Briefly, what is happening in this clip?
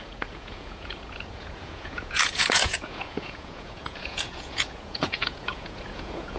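Wood cracking and splintering as a log is split and pried apart by hand.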